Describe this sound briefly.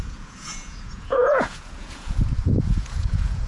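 Sharp metal clanks, one of them ringing, as a cast-iron camp oven is lifted out of the fire.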